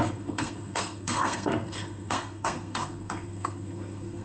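Metal spatula stirring a thick cornflour-thickened gravy in a pan, knocking and scraping against the pan in irregular sharp clicks, about two a second.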